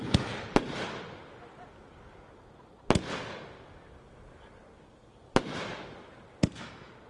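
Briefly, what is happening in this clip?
Phantom 'Heavy Heavy Fuel' 12-shot fireworks cake firing shell after shell.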